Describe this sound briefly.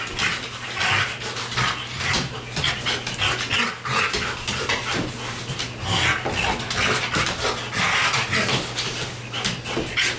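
Old English Sheepdog panting hard in quick, rapid breaths while play-wrestling, with rustling and scuffling as it tussles on a dog bed.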